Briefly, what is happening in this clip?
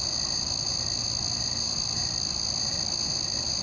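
Night-time chorus of crickets and other insects: steady high-pitched trilling with a fainter pulsing call beneath.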